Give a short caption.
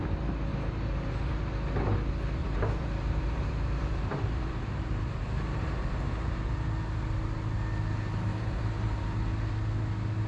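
Caterpillar 335 Next Gen excavator's diesel engine and hydraulics running steadily under load, heard from inside the closed cab.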